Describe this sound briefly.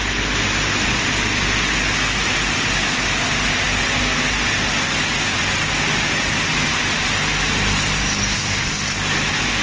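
Lotion pump assembly machine running, its vibratory bowl feeders shaking loose plastic pump parts along their tracks: a loud, steady rattle and hiss.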